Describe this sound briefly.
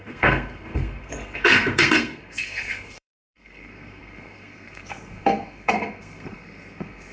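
Pots and cookware handled on a gas stove.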